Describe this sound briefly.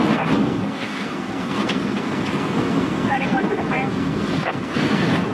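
Fireground noise: fire engines running under a steady hiss of hose streams, with indistinct voices at times. It comes in three stretches cut off by two short silent gaps.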